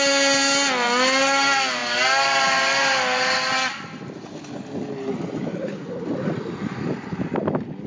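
Polaris 800 RMK snowmobile's two-stroke engine screaming at high revs as it launches and pulls away, its pitch dipping twice. About four seconds in the engine sound drops off abruptly, leaving irregular rustling and wind noise on the microphone.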